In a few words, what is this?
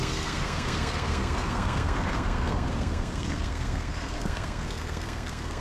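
rain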